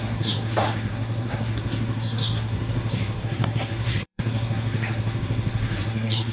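A motorcycle engine idling steadily, with short, high bird chirps repeated over it. The sound drops out completely for an instant a little past the middle.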